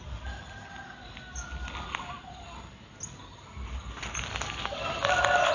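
Rooster crowing, a long crow building to its loudest near the end, with a fainter call about half a second in.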